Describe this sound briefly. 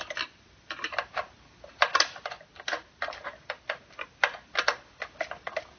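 Small Torx screwdriver turning screws out of a plastic appliance housing: a run of irregular light clicks and ticks from the driver bit and the screws.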